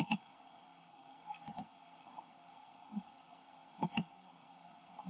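Computer mouse buttons clicking: three quick pairs of faint clicks, spread over a few seconds.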